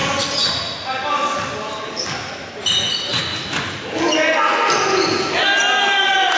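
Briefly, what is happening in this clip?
Basketball dribbled on a gym floor during a game, with players' voices echoing in the large hall.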